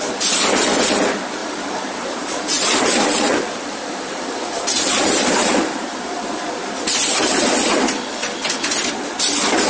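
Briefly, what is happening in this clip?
Corrugated paperboard partition machine running in its work cycle.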